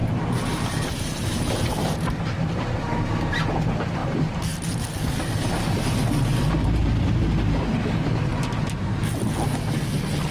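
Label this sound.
boat engine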